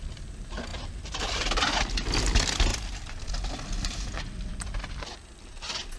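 Mountain bike tyres rolling and crunching over a dirt trail and wooden plank bridges, with the bike rattling and knocking over the bumps. A low wind rumble sits on the microphone throughout.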